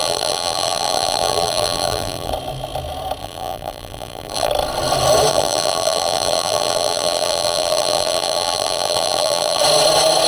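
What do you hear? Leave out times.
Small engine on motorized off-road skates running under way, its pitch slowly rising and falling.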